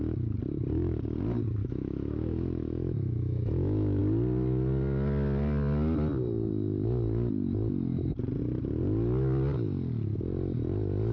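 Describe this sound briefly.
Pit bike's small single-cylinder four-stroke engine heard up close from the bike itself. It revs up and down over and over with the throttle as the bike picks its way along a rough, rooty dirt trail.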